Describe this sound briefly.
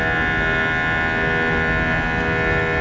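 Airbus A321 jet engines at climb power, heard inside the cabin during the climb just after lift-off. The engine noise is steady, with several fixed whining tones over a low rumble.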